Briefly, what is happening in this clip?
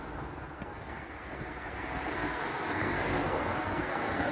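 Road traffic passing close by.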